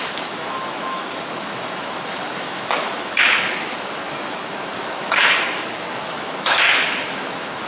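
Sharp clacks of billiard balls striking, from play on other tables, each with a short echo off the hall: a faint one about three seconds in, then louder ones a second or two apart, the last a quick double.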